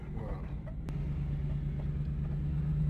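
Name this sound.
van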